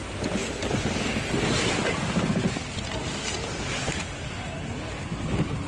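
Cabin noise inside a waiting coach bus: a steady low rumble with rustling and a few knocks, loudest a little over two seconds in.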